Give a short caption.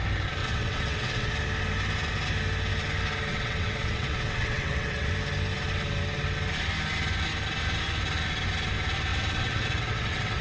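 Ski-Doo snowmobile engine and track running at a steady cruising speed, heard up close from the rider's seat.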